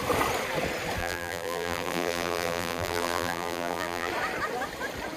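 Seaside beach sound: small waves and splashing water under a steady wash of wind, with distant voices of people on the beach and in the water.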